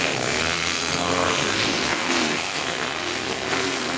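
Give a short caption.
Dirt bike engines revving on the track, their pitch rising and falling as the riders work the throttle through corners and jumps.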